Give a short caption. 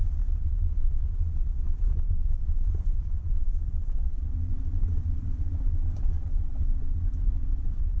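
Off-road 4x4 driving up a gravel trail.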